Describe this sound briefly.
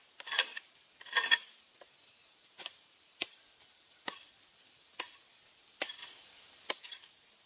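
Small metal hand hoe chopping and scraping into soil.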